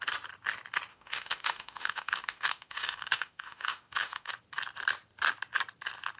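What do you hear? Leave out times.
Plastic 3x3 puzzle cube being twisted quickly by hand.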